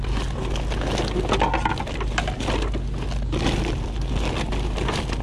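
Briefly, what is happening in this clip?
Scattered knocks, clicks and crinkles of a boxed Lego set being handled and dropped into a bag, over a steady low background hum.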